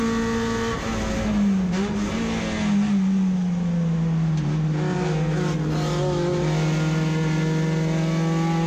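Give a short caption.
Peugeot 405 STi race car's four-cylinder engine at full throttle, heard inside the cabin.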